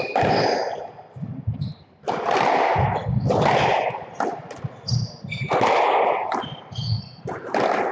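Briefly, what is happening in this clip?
A squash rally.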